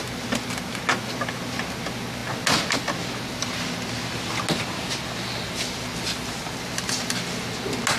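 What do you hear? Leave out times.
A plastic radiator grille screen being worked into a car's front intake: a string of sharp plastic clicks and knocks.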